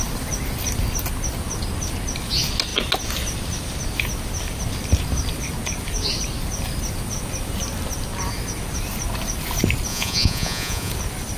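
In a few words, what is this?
chirping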